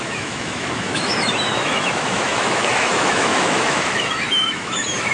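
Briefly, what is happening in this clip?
Seashore ambience.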